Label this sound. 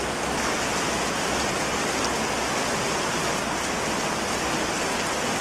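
rain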